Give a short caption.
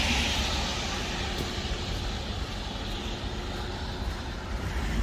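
City street ambience: a steady low rumble.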